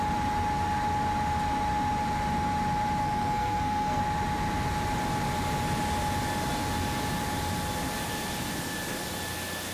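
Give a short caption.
Machinery in a recycled-cardboard mill running.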